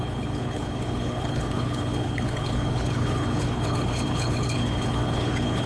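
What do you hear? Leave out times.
Wire whisk beating an egg into thick melted chocolate and butter batter in a ceramic bowl.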